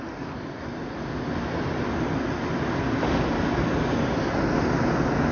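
Steady rush of ocean surf with wind on the microphone, growing slowly louder over the first couple of seconds.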